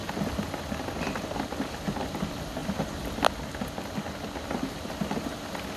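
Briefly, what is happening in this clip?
Steady rain falling in a thunderstorm.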